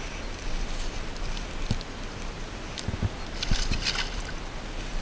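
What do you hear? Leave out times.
Pike splashing in shallow water at the bank as it is released and kicks away.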